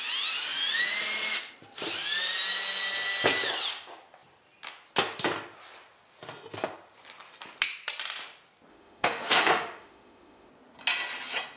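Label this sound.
bandsaw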